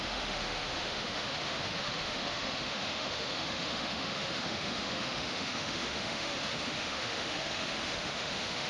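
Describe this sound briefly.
Flood-swollen river pouring over a low concrete dam, a steady rushing roar of turbulent floodwater over the spillway.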